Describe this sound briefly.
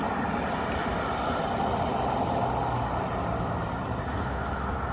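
Ferrari 458 Speciale Aperta's V8 running at a standstill, its note changing a little in pitch and loudness.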